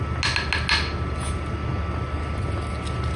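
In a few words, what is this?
spoon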